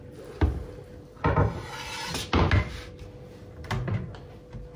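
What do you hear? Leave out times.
A metal spoon scraping and clinking against a plastic bowl as a grain-and-lentil salad is stirred, in irregular bursts.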